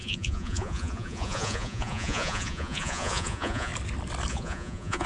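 Wind rumbling on the microphone over light splashing and sloshing of shallow seawater as hands dig through the sandy bottom for clams, with a sharper click about four and a half seconds in.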